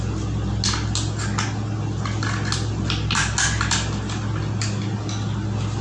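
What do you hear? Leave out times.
Scattered light clicks and rustles of wires and small plastic parts being handled while wiring a terminal block in a plastic electrical enclosure, over a steady low hum.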